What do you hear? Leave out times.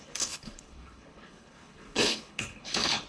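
A man eating extra-spicy instant noodles: loud slurps and sharp, hissing breaths through pursed lips, in several short bursts.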